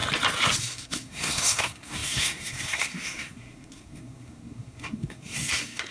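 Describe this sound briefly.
A sheet of origami paper being folded and creased by hand. Irregular rustling and crinkling strokes come as fingers slide along and press down the folds, with short sharp crackles of the paper now and then.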